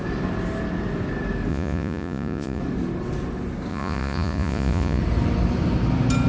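Scania K230UB single-deck bus under way, heard from inside the passenger saloon: a steady low engine and drivetrain rumble that grows louder about four seconds in. A short sharp click near the end.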